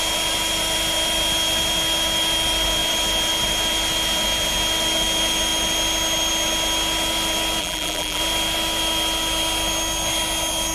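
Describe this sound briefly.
Cheap electric airbed pump running steadily, its nozzle held on the valve of a PVC inflatable boat's air tube, blowing the tube up. A steady whirring drone over a hiss.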